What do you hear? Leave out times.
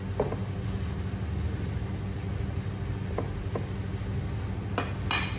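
Rice noodles being tossed in a nonstick pan with a wooden spatula and a metal turner.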